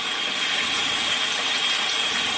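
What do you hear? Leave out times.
Kitchen tap running steadily onto peeled potatoes in a stainless-steel colander in the sink as they are rinsed.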